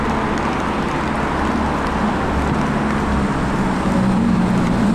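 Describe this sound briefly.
Road traffic on a wet multi-lane road: cars going by with tyres hissing on the wet asphalt over a steady traffic rumble.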